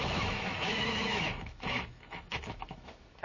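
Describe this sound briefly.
Ryobi cordless drill with a deep socket spinning rear strut top-mount nuts on in several short runs.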